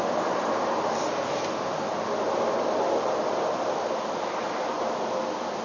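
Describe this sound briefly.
Outdoor background noise: a steady rushing hiss that slowly fades.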